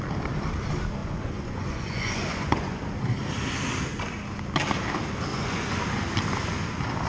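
Hockey skate blades scraping and gliding on rink ice, with swells of scraping hiss as a skater pushes off and two sharp knocks, the second a little louder, about two and a half and four and a half seconds in.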